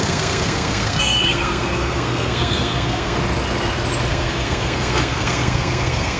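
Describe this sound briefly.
Heavy road traffic: truck, bus and car engines running in slow, congested traffic, with a few short high tones such as horn toots. The sound shifts abruptly a few times as the scene cuts.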